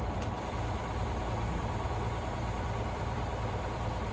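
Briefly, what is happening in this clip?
Detroit Diesel engine powering a circular sawmill, running steadily with a deep, even drone.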